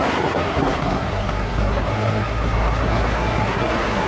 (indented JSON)
{
  "title": "恆春鎮砂島, Pingtung County - Tide",
  "date": "2018-04-23 07:11:00",
  "description": "On the coast, Sound of the waves, Birds sound, traffic sound\nZoom H2n MS+XY",
  "latitude": "21.91",
  "longitude": "120.85",
  "altitude": "3",
  "timezone": "Asia/Taipei"
}